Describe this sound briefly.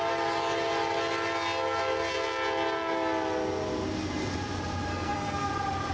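Freight locomotive horn.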